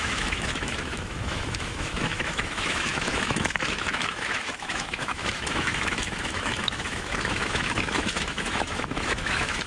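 Mountain bike tyres rolling fast over loose, wet stones on a rocky descent: a continuous crunching, crackling noise dense with small knocks and rattles from the bike over the rough ground.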